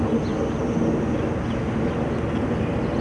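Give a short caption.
Steady outdoor background hum, with a few faint high chirps now and then.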